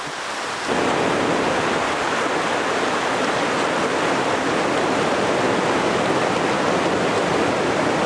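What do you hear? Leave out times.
Fast mountain river rushing over rocks: a steady, even rush of water.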